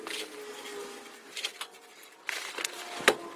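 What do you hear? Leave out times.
Crushed blue glass chips crunching and clinking as they are spread and handled by hand, in irregular scratchy rustles.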